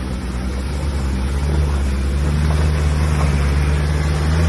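Engine of a 4x4 off-road vehicle running steadily while driving a trail, getting gradually louder.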